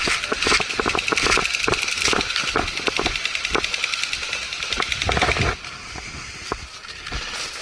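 Electric airsoft rifles firing full-auto bursts, a rapid mechanical rattle, over rustling and footsteps through dry leaves and undergrowth. It turns quieter about five and a half seconds in.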